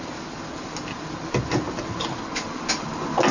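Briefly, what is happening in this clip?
A few light clicks and taps of small metal parts being handled in an open airsoft gearbox.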